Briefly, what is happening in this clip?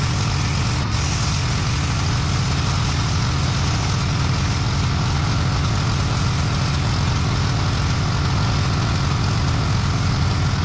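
Pressure washer's engine running steadily under load, with the hiss of the water spray.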